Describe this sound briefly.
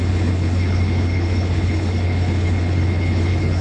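Offshore oil and gas installation with its flare boom burning: a loud, unchanging low rumble with a constant hum and thin steady high whines above it.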